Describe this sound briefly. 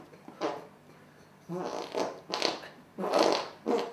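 A voice improvising a soundtrack with mouth noises and vocal sounds: about a dozen short, uneven bursts with no words.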